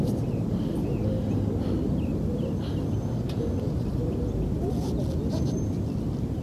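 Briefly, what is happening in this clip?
Outdoor ambience: a steady low rumble with faint bird chirps scattered throughout.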